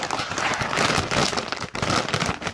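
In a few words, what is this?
chip bag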